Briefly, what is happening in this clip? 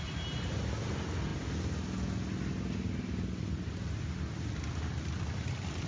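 A column of large cruiser motorcycles riding past in a steady, loud low rumble.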